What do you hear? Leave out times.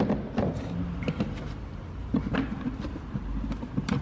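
Hard plastic cover being fitted back onto a Mercedes W211's pollen filter housing in the engine bay: irregular clicks, taps and knocks of plastic against plastic.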